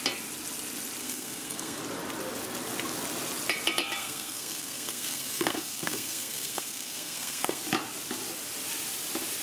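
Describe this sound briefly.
Diced meat and chopped onions sizzling in hot fat in a stainless steel stockpot while a spatula stirs them, with occasional scrapes and clicks of the spatula against the pot.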